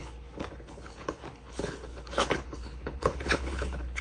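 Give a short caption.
Cardboard packaging being handled: a white cardboard insert lifted and moved inside a product box, with scattered light taps, scrapes and rustles.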